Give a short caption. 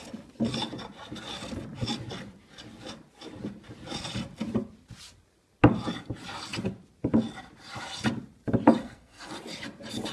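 Japanese hand plane (kanna) shaving a wooden tabletop in quick repeated strokes, a dry scraping hiss with each pass and a couple of short pauses. This is the final smoothing pass on the tabletop.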